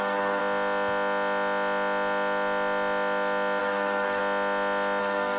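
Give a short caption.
An electric motor running with a steady, buzzing whine.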